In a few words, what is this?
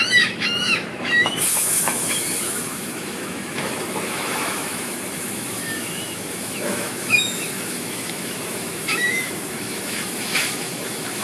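gull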